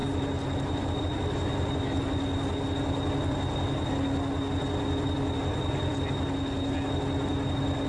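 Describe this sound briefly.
Diesel engine of Hastings diesel-electric multiple unit 1001 idling: a steady low rapid pulse with a constant high whine over it.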